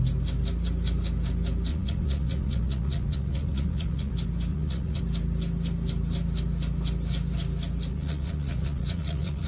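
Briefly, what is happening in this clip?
A plastic glitter shaker bottle being shaken over slime.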